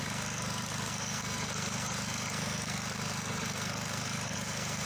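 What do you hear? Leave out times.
Nissan Qashqai 2.0-litre diesel engine idling steadily, with an even, fast diesel clatter.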